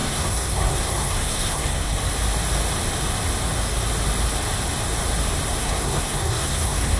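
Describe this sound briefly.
Large fountain's central jet and spray ring falling into the basin: a steady loud rush of splashing water over a low rumble.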